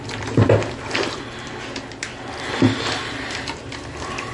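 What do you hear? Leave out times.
Soft, scattered movement noises from a man thickly coated in slime: small squishes, taps and rustles.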